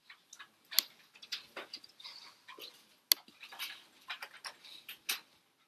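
Scattered, faint clicks of a computer mouse, three sharper ones among lighter ticks and rustling.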